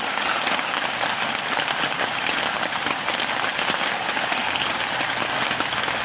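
Rain pattering steadily on a tent's fabric, heard from inside the tent as a dense, even patter of drops.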